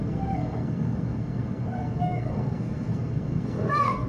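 A cloth wiping window glass, giving short squeaks that rise and fall in pitch over a steady low rumble. The loudest squeak comes right at the end.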